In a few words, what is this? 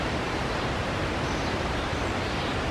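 noise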